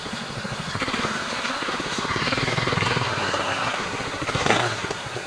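Four-wheeler ATV engine running steadily close by, with an even beat.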